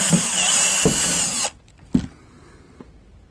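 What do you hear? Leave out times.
Cordless drill-driver backing a screw out of a battery pack's case: a couple of short blips of the motor.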